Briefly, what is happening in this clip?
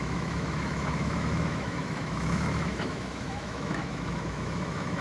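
JCB 3DX backhoe loader's diesel engine running steadily while the backhoe arm digs into coal, with a few sharp clanks.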